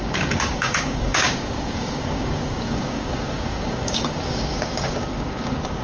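Computer keyboard typing: a short run of quick keystrokes, ending with a louder key press about one and a half seconds in, then a couple of faint clicks around four to five seconds in.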